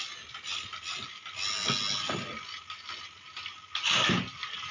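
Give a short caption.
Plastic gear motors of a battery-powered remote-control toy excavator whirring.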